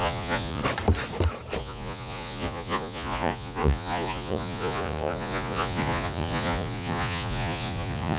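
Two dogs play-wrestling up close, with dog panting and play sounds over a steady run of scuffs and crunches from paws on gravel.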